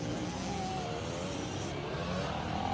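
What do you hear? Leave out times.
Several enduro dirt-bike engines running and revving at once as riders pull away one after another.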